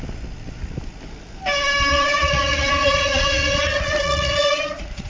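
Mountain bike brake squealing: one steady, high-pitched squeal with many overtones starts nearly one and a half seconds in and holds for about three seconds, over the rumble of tyres on a dirt trail.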